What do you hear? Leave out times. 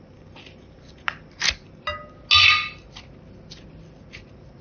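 A small plastic clay box is handled and opened with a few sharp plastic clicks and snaps.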